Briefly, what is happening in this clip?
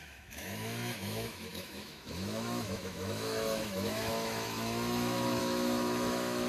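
Stihl BR 800 two-stroke backpack leaf blower running at full throttle.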